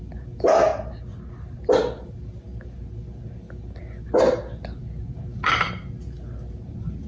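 A dog barking off and on: five separate short barks spread unevenly over about six seconds.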